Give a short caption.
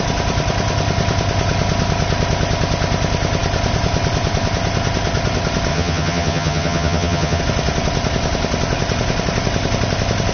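Harbor Freight 8-ton air-over-hydraulic ram's air-driven pump chattering in a loud, rapid, steady pulse as it extends the ram on the tubing bender.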